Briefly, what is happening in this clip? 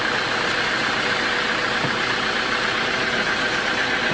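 Band sawmill running steadily, its band-saw blade sawing a teak log.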